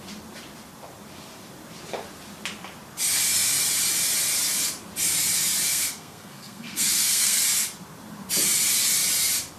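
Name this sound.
spray can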